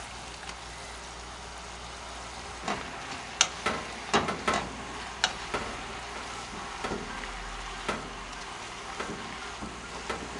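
Strips of fish cake (eomuk) sizzling in a frying pan of boiling soy-based sauce as they are stirred and turned with a wooden spatula: a steady sizzle with sharp knocks and scrapes of the spatula against the pan, thickest from about three to six seconds in.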